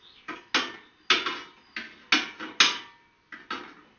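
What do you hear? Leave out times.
Steel workpieces clinking and knocking as they are handled and set down: an irregular series of sharp metallic taps and clanks, some briefly ringing, with short pauses between.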